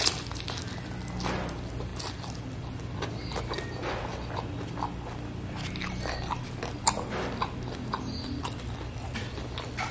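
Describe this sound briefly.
Close-miked mouth sounds of a person eating by hand: chewing with wet smacks and crisp bites now and then. A steady low hum runs underneath.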